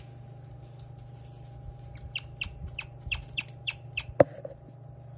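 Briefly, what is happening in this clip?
Guinea pig chirping.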